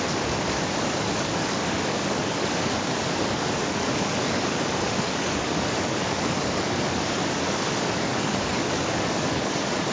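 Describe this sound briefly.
Water pouring through a river dam's spillway into churning whitewater: a steady, loud rushing that does not change.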